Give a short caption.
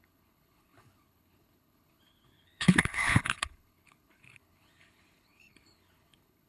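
A GoPro action camera being picked up and moved.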